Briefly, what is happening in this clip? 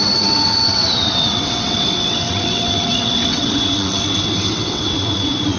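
70 mm electric ducted fan of a radio-controlled MiG-15 model jet in flight.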